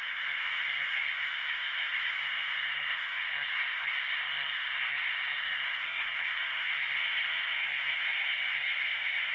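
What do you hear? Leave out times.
00 gauge model train running along the track, heard from on board: a steady mechanical whirr of the drive and wheels on the rails.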